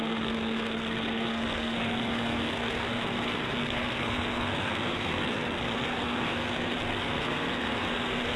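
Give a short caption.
Parkzone T-28 Trojan RC plane's electric motor and propeller droning at one steady pitch under a loud rush of wind over the onboard microphone.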